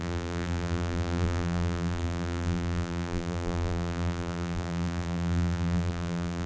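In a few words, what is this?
rain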